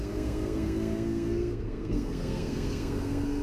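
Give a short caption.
GM LFX V6 engine in a swapped Mazda MX-5, heard from inside the cabin under hard driving: its pitch climbs with the revs and drops back at each gear change, several times over, with stretches of steadier running between.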